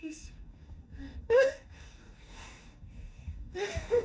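A man gasping and breathing sharply, with one short, loud pitched cry about one and a half seconds in.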